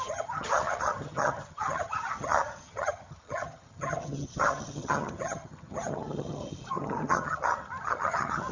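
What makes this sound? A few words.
dog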